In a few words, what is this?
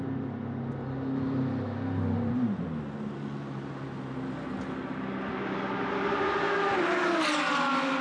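race car engine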